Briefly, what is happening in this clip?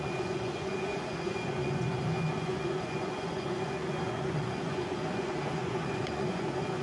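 Female carpenter bee (Xylocopa appendiculata) buzzing as she flies among flowers, a steady low wingbeat hum.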